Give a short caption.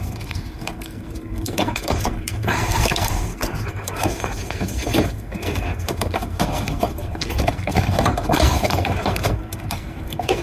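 Razor-blade knife cutting through a car's plastic underbody cover: irregular small clicks, snaps and scrapes as the blade works through the plastic, over a faint steady hum.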